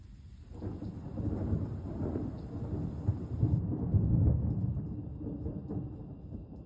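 Thunder rumbling: it starts about half a second in, builds to its loudest around the middle and slowly dies away. Rain falls throughout.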